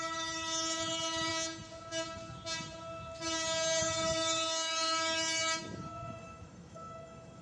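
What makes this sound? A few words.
train horn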